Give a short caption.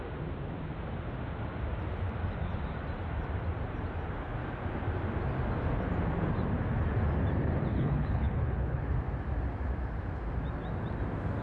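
Airbus A350-1000's twin Rolls-Royce Trent XWB turbofans at takeoff thrust: a deep, steady jet roar with heavy low rumble, growing gradually louder as the airliner lifts off and climbs away.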